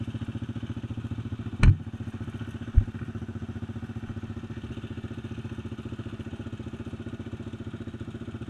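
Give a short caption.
Quad (ATV) engine idling.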